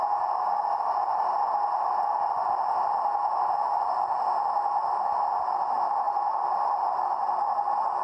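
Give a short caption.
Gauge 1 model of an SBB Ae 8/14 electric locomotive running on the track.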